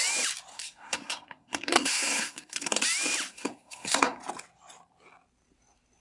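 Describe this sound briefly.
Cordless electric screwdriver backing four T10 Torx screws out of a plastic headlight projector mount.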